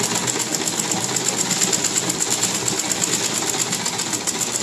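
Black cast-iron sewing machine stitching at a steady fast pace, its needle mechanism clattering in a rapid, even rhythm over the hum of the running machine.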